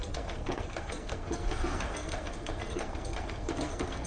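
Vintage hand-cranked sewing machine stitching, a rapid, steady clatter of needle clicks, about four to five a second, with duller mechanical knocks among them.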